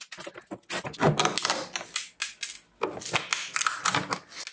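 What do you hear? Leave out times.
A metal putty knife scraping and prying at old wood, with the thin surface layer and panels cracking and tearing away in irregular short scrapes and knocks.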